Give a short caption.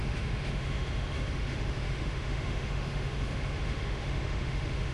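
Tow truck engine idling steadily, with a few short clicks over it.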